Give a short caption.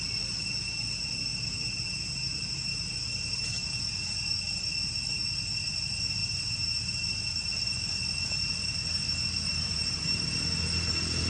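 A steady high-pitched whine on two constant tones over a low rumble.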